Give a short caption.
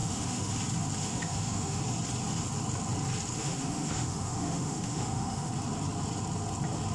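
Rice frying in a nonstick wok, sizzling steadily as a wooden spatula stirs and scrapes through it, with scattered light taps of the spatula against the pan.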